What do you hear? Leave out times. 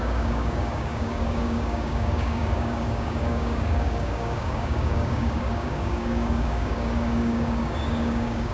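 Roped hydraulic elevator car travelling upward: a steady low rumble.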